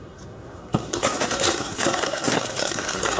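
Packaging crinkling and rustling as it is handled, in quick irregular crackles that start about a second in.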